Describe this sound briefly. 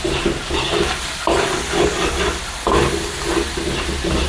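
A utensil stirring ground pork and shredded chicken frying in a pan, over a steady sizzle. About six sharp knocks against the pan come at uneven intervals, each with a brief ring.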